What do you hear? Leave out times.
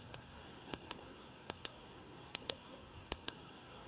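Push-button switch on a Fenix HP40F headlamp clicking as it is pressed over and over to step through its light modes.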